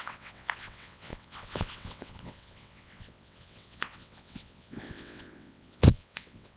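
Handling noise as a hockey goalie helmet's back plate is put on the head: scattered light knocks and rustles, with one loud thump about six seconds in.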